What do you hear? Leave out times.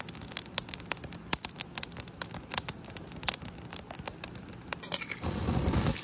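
Wood fire in a metal fire ring crackling.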